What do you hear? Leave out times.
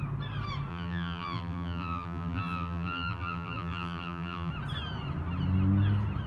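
A large flock of gulls calling overhead in a squabble, many overlapping sharp repeated cries, agitated by crows that the speaker thinks got in among them and hassled them.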